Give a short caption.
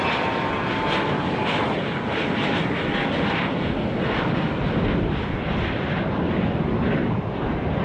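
Bombardier Challenger 300 business jet climbing out after takeoff and passing overhead: a steady jet roar with a high engine whine that slides down in pitch as it goes by.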